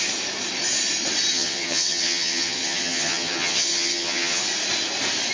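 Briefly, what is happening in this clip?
Loaded coal cars rolling past on steel wheels.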